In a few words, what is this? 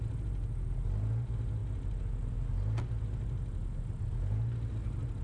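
car engine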